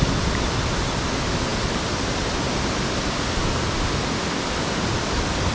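Steady rushing noise of wind buffeting the microphone over rippling water, even throughout with no distinct knocks or clicks.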